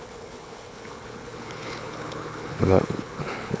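Honeybees buzzing faintly in a steady hum over the frames of an open hive.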